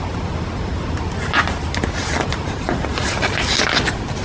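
Photocards and plastic binder sleeves being handled: a few light, scattered clicks and rustles, with a small cluster of them a little after halfway.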